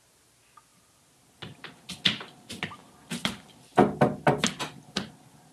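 A run of irregular knocks and thumps, beginning after a near-silent start and loudest about three and a half seconds in.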